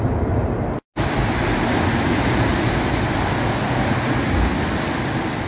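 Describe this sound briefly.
Steady outdoor street background noise on a phone microphone, mostly a low rumble.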